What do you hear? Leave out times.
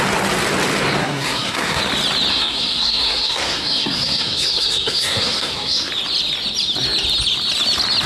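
A flock of about a hundred chicks peeping without a break: a dense chorus of quick, high cheeps.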